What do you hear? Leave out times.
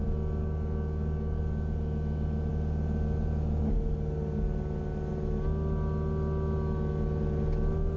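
Engine of a heavy land-clearing machine running steadily, a constant drone with a steady whine above it that shifts slightly a couple of times.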